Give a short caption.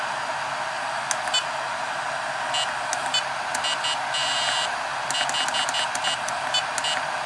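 Gens Ace D300 LiPo charger beeping at each button press while its charge current is being adjusted: a series of short high beeps, some in quick runs.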